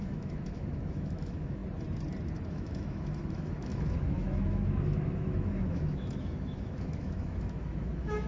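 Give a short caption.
Road traffic heard from inside a moving vehicle: a steady rumble of engine and tyres.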